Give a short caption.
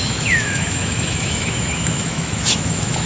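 Outdoor wildlife sound: several short falling whistled bird calls over a steady high insect drone, with a low steady rumble underneath and two sharp clicks.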